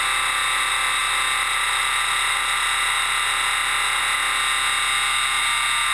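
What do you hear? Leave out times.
Align T-REX 600EFL Pro electric RC helicopter's motor and drivetrain whining with the rotor blades whirring, heard from a camera mounted on its frame.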